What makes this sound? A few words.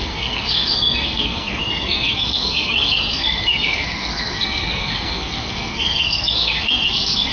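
birds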